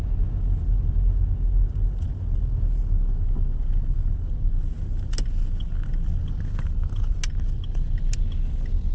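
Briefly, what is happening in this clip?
Car driving on wet roads, heard from inside the cabin: a steady low rumble of engine and tyres, with a faint, regular light ticking through most of it.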